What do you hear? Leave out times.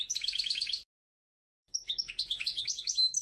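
European goldfinch singing.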